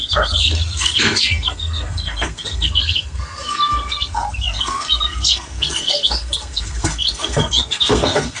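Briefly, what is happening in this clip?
Chickens peeping and chirping, with many short high-pitched calls throughout.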